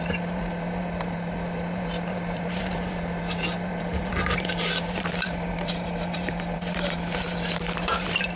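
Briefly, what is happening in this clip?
Boiled dal being poured and spooned into a pan of fried green masala: liquid splashing and dripping.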